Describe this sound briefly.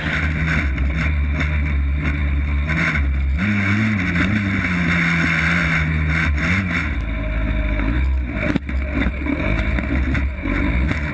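Suzuki Minicross 49cc two-stroke engine, heard close to its exhaust, revving up and down again and again as the mini dirt bike is ridden over rough ground.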